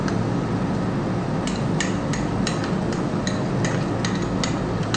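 Light glassy clinks, about three a second from near two seconds in: a small glass bowl being tapped and shaken to empty grated cheese into a pan of gravy. A steady low hum runs beneath.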